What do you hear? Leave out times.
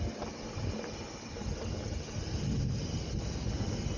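Mountain bike ridden along a dirt trail, heard from a camera on the rider: wind rumbling on the microphone over tyre and frame rattle.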